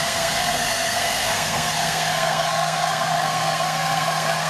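Handheld hair dryer running steadily, a constant whir of motor and blown air with a low hum underneath, drying the makeup.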